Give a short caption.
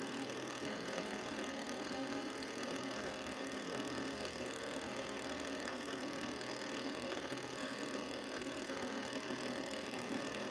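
Millport Model 2S vertical milling machine running a face mill through a metal block under servo power feed: a steady hum of spindle and cutter during a finish cut with the feed rate raised slightly. A constant high thin whine sits over it.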